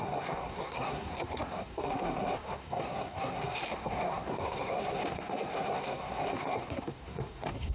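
Hands working damp fishing groundbait in a bowl, a steady rustling scrape with scattered sharp clicks. A faint steady high whine runs through the middle.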